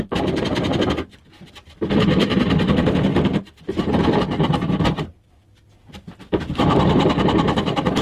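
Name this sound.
hand plane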